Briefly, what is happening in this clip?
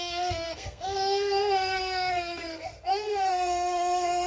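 Infant crying.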